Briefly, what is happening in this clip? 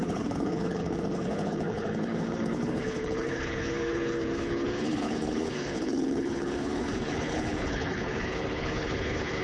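Two-stroke dirt bike engine being ridden, its revs rising and falling again and again.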